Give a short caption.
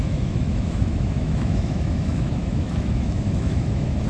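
Wind buffeting the microphone as a steady low rumble, with surf breaking on the rocks.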